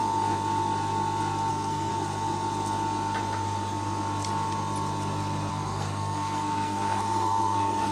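Steady electrical hum with a constant high whine, and a few faint light clicks as fabric is handled.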